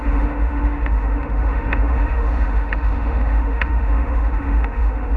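Wind rushing and buffeting over a bicycle-mounted action camera's microphone while riding, with tyre noise on the paved path and a faint tick about once a second.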